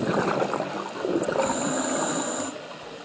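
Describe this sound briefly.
Scuba diver breathing through a regulator.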